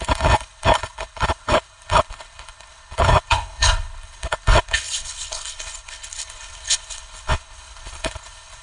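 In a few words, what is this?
hands rubbing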